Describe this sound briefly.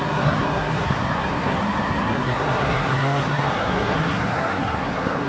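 Steady distant background rumble with a low hum and a faint high whine drifting in pitch.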